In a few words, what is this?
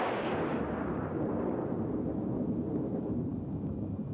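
thunder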